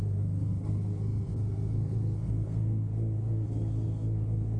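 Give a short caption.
Royal Enfield Meteor 350 Supernova's single-cylinder engine running steadily on the move, a constant low engine note.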